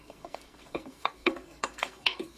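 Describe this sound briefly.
A few scattered clicks and knocks of kitchen items being handled.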